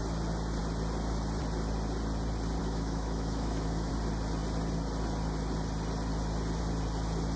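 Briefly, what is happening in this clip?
Outboard motor of a boat running steadily.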